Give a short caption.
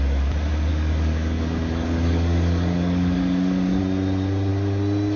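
Rotrex-supercharged 1995 Mazda Miata's 1.8-litre four-cylinder revving under load on a dyno.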